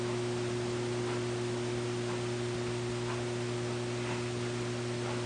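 Steady electrical hum with hiss, with faint soft ticks about once a second.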